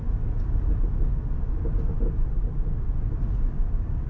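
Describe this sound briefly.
Steady low rumble of road and engine noise from a car being driven.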